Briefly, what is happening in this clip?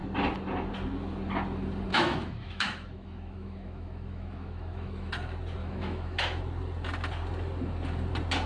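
Engine of a tracked XCMG drilling rig running with a steady low drone while its steel crawler tracks clank and knock as the machine climbs onto a lowboy trailer.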